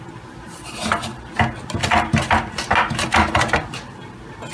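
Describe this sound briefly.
Rusty toy forklift handled by hand.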